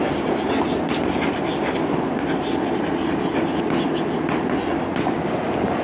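Chalk writing on a chalkboard: faint scratching of chalk strokes with several short sharp taps, the clearest about a second in and a cluster around four to five seconds in.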